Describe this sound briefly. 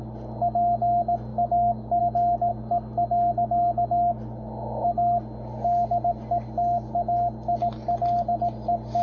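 Machine-sent Morse code from W1AW, the ARRL headquarters station, received on the 80-metre band through a Yaesu FTdx10 transceiver. It is heard as a strong, clean, even-paced on-off beep over a low hiss of band noise, with the slow AGC set and the signal well centred, good enough for the radio's decoder to read.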